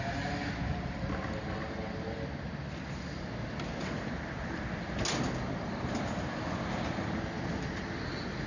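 Steady low rumble of wind and distant street traffic, with one sharp knock a little past halfway through.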